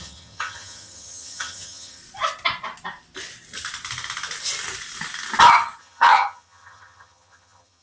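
Small white dog barking while hunting a mouse: two loud, sharp barks in quick succession about five and a half seconds in, after a few softer yips.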